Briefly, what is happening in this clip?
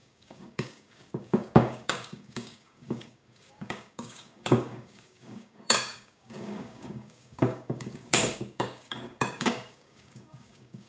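Metal spoon knocking and scraping against a glass mixing bowl while stirring a thick mashed potato mixture, in irregular clinks with a few louder knocks.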